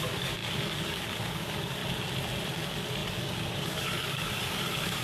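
Redfish fillets sizzling steadily in hot oil in a cast-iron skillet as a spatula turns them over, under a steady low mechanical hum.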